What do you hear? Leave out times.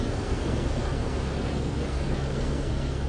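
Steady drone of a C-130H's four turboprop engines in flight. It opens as a loud rushing of wind and engine noise with the rear cargo ramp open.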